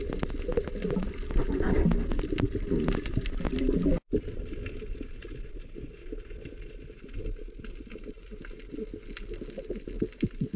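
Underwater sound on a coral reef: gurgling and bubbling, strongest in the first few seconds as bubbles rise from a freediver's snorkel, with many sharp clicks and crackles throughout. Briefly cut out about four seconds in.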